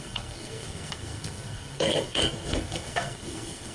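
A few light plastic clicks and knocks, the sharpest pair about two seconds in, as a three-pin plug is pushed into a socket on a power strip and its cable is moved about.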